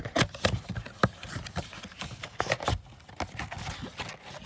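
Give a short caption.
Crinkling and tearing of wrapping and cardboard as an NBA Hoops Premium Stock blaster box of trading cards is unwrapped and opened by hand.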